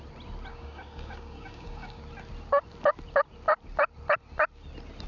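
A turkey giving a series of seven loud yelps about three a second, with faint songbirds chirping before it.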